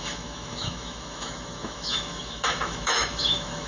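Kitchenware being handled: two short sharp clinks about half a second apart near the end, in an otherwise quiet room.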